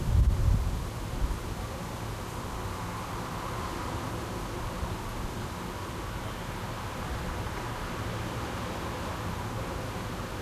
wind gusty through quiet studio full of junk wood rattle metal window frame trees hiss outside
recorded with Sony PCM-D50, Tascam DAP1 DAT with AT835 stereo mic, or Zoom H2
trees, full, outside, quiet, studio, junk, hiss, metal, window, gusty, rattle, wood